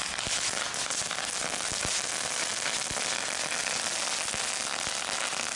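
Category 1 ground firework burning and crackling: a dense, rapid crackle with a few sharper pops, which dies away near the end.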